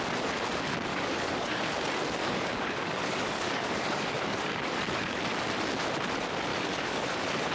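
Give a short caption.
Steady rushing tyre and wind noise of a car cruising at highway speed, heard from inside the cabin.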